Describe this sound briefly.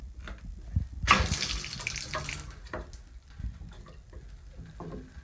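Shower water running and splashing.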